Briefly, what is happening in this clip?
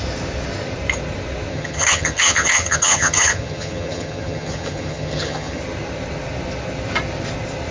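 Flint knapping with an antler punch.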